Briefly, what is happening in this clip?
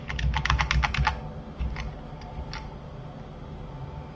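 Computer keyboard keystrokes.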